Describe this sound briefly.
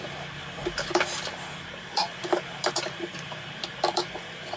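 Metal-cased portable Bluetooth speaker being handled and pried apart by hand with a metal pry tool: scattered clicks, taps and metallic clatter from the casing.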